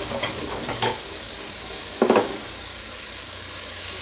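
Onion frying in olive oil in a pot, sizzling steadily, while a spoon stirs it and knocks against the pot a few times, loudest about two seconds in.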